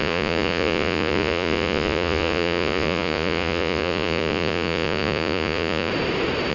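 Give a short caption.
Skyartec Wasp V3 RC helicopter in flight: a steady whoosh of the rotor blades with a faint high motor whine that rises and falls a little as the throttle changes.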